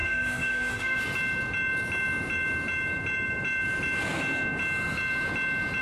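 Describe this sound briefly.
Freight train of covered hopper cars and double-stack container cars rolling past at close range: steady rumble and clatter of steel wheels on rail, with a steady high-pitched squeal held throughout.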